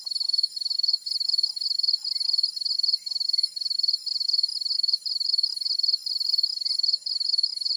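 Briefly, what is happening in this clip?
Insect chirping from the forest.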